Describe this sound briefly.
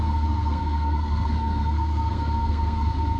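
Cessna 172P engine and propeller droning steadily in flight, heard through the cockpit intercom audio feed, with a constant high-pitched tone running over it.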